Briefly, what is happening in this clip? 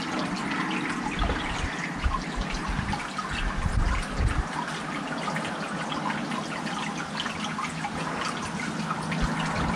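Water dripping and trickling steadily, dotted with many small drop ticks.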